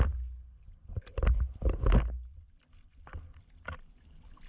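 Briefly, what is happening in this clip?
Sea water splashing and sloshing against a surfboard as a surfer arm-paddles through chop, with a low rumble throughout and several loud splashes.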